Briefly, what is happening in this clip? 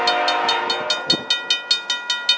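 Approaching CN freight train led by a GE ET44AC locomotive sounding its horn.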